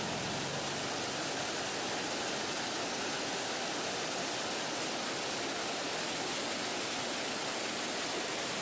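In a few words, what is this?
waterfall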